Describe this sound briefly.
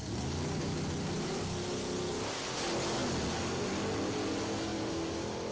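Two drag cars rumble deeply at idle on the starting line.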